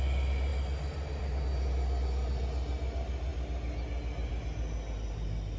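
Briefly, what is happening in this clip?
Freight train passing close by: the wheels of its rail cars rumble and clatter steadily over the track, with faint wheel squeal above.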